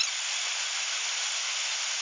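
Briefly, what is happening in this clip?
Two handheld gas torches hissing steadily as they heat a knife blade red-hot for hardening.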